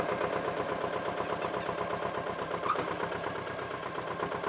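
AUSA 200 RMR mini dumper's engine idling steadily, with a short sharp click about two and a half seconds in.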